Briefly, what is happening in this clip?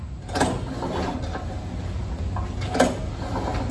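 Portable gasoline generator's recoil starter pulled several times, each pull a short clattering rattle as the engine turns over without catching: the motor is not starting.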